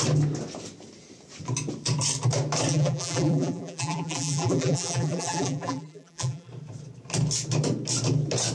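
Clicks, knocks and rattles of hand tools and parts being handled while an LG front-loading washing machine is taken apart, over a low steady hum that drops out twice.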